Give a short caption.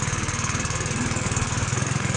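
Pump boat's engine running steadily under way, an even drone that does not change.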